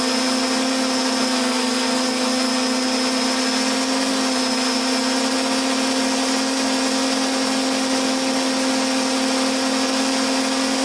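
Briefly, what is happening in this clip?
Multirotor drone's electric motors and propellers humming at a steady pitch while it hovers, picked up by its own onboard microphone.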